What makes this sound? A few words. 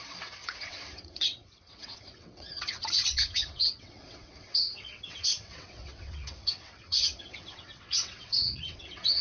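birds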